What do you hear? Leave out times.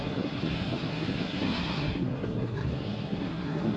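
Wind buffeting the microphone and waves lapping against a drifting boat's hull at sea.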